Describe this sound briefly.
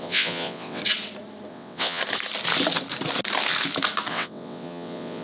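Kitchen food preparation on wooden cutting boards, over a steady low hum: rustling and scraping.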